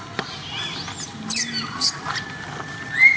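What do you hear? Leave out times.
Baby monkey calling in a run of high-pitched squeaks and cries.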